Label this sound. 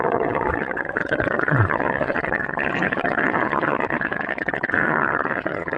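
water splashing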